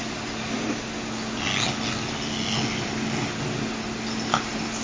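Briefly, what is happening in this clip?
A very large house cat snorting and snuffling while it eats a slice of deli ham, in short breathy bursts.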